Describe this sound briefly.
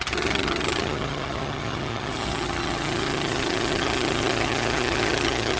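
Small gas engine of a Woodland Mills HM126 portable band sawmill running steadily at full speed while the blade cuts a log.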